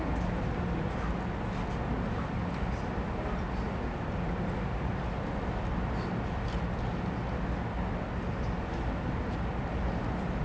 State St, Santa Barbara, CA, USA - Quiet Downtown Afternoon
A calm Friday afternoon in Downtown Santa Barbara, this recording was taken in a small courtyard just on the side of State Street outside a Metropolitan Theater. Wedged between a multitude of shops, theatres and cafes, we can hear the steady footsteps of people passing by, the clinking of cutlery from nearby eateries, and the distant flow of traffic--as well as some very quiet birds in the trees above.